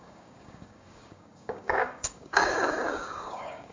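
A shot of soju being downed. A short throat sound comes just under two seconds in, then a small glass is set down on a wooden table with a sharp click. The loudest part is a breathy exhale of about a second after the shot.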